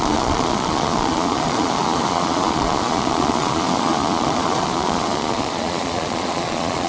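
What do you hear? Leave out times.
Stream water rushing steadily.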